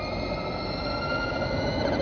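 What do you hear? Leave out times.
2020 Harley-Davidson LiveWire electric motorcycle's motor whine at highway speed, over a steady rush of wind and road noise.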